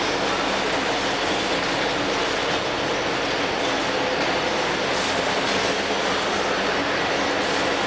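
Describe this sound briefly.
Steady, loud mechanical running noise of workshop machinery, unbroken, with a faint low hum under it.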